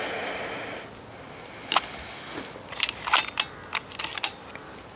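FX Impact MkII air rifle's side-lever action being worked by a gloved hand: a brief rustle, then a run of sharp metallic clicks and clacks, the loudest near the end.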